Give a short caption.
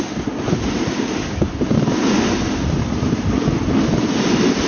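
Wind buffeting the microphone over the steady rushing hiss of a dog sled running over snow.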